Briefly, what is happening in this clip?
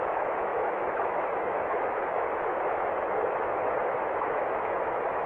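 Small stream running over rocks into a pool: a steady, even rush of water.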